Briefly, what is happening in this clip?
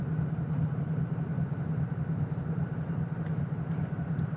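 2TE10U two-section diesel locomotive's 10D100 two-stroke opposed-piston diesel engines running with a steady low drone, slowly fading as the locomotive moves away.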